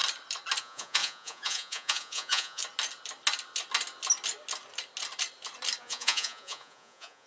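Rapid, even metallic clicking, about six clicks a second, from a hydraulic shop press being hand-adjusted at its bottle jack and ram while a control arm bushing is centred to be pressed in. The clicking stops about seven seconds in.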